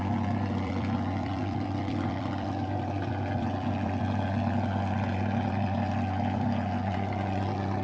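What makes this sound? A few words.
thermal fogger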